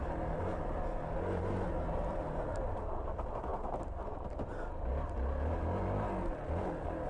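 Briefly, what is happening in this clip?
Motorcycle engine running as it is ridden over a rough dirt trail.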